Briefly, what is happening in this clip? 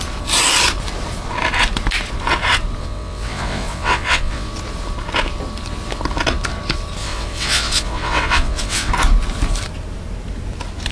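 Leatherworking at a cutting mat: a scratch awl scribing lines along a paper pattern on vegetable-tanned leather, and a knife slicing the leather along a steel ruler, heard as scattered short scraping strokes. A few sharp clicks come in between.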